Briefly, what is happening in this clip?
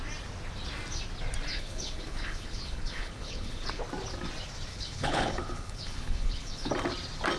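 Chickens clucking and calling, with several loud knocks and clatters.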